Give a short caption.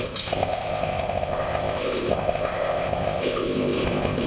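Small engine of a kids' Chinese ATV running under way, its revs rising and falling as the throttle opens and eases off.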